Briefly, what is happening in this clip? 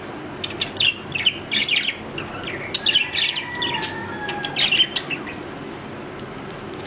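Budgerigar chattering.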